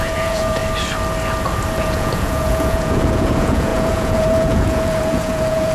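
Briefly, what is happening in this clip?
Steady rain-like hiss with low rumbles of thunder.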